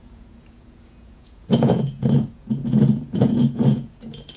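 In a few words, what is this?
makeup items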